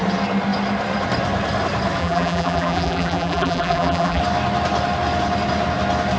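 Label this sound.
metal lathe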